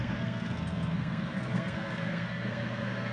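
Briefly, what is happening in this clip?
Antique Westinghouse three-speed electric desk fan running steadily, freshly lubricated: a low motor hum under the even whoosh of the spinning blades.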